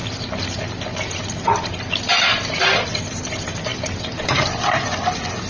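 Whole spices (cardamom, cloves, mace) frying in hot oil and ghee in an aluminium pot with a faint, steady sizzle. A metal spatula knocks against the pot several times, loudest near the end as stirring begins.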